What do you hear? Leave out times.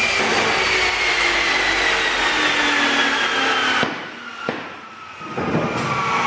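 Chop saw cutting blue plastic pipe: a loud motor whine that slowly falls in pitch as it cuts.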